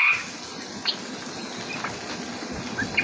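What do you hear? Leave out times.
Jungle bush quail calling: a fast, continuous run of high, repeated chirping notes.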